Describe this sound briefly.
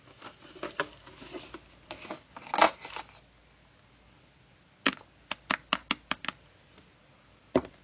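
Plastic clicks and taps of a small container being worked open by hand: scattered soft clicks.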